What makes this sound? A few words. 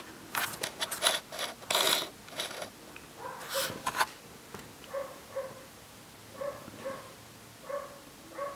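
kitten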